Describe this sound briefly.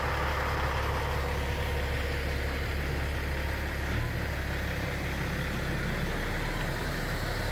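Freightliner semi tractor's diesel engine idling steadily, heard close up beside the truck.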